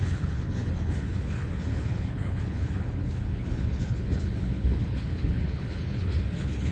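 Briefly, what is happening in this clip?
Freight train of tank cars rolling past: a steady rumble of steel wheels on rail, with scattered light clicks.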